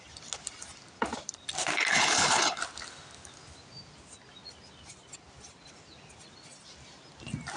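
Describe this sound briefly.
Linen flax tow (plumbing hemp) pulled apart and torn from a bundle by hand: a few short, dry rustling and tearing bursts, with scattered light clicks in between.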